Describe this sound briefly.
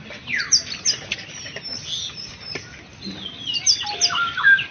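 Small birds chirping and calling throughout, many short high chirps and quick rising and falling notes.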